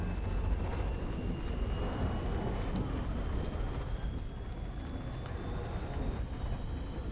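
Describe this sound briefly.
Film sound of an airliner cabin ripped open in flight: a loud steady rush of wind over a deep rumble, with scattered knocks and rattles of flying debris and a thin high whine that slowly rises in pitch.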